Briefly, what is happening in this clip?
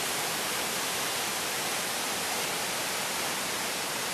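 Water cascading down a small tiered waterfall into a pool: a steady, even rushing.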